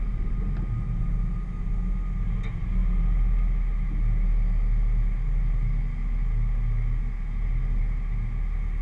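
Low, steady rumble of a Jeep's engine running slowly, with no revving.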